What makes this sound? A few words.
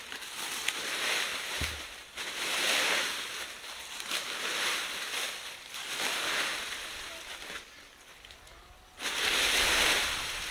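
leaf rake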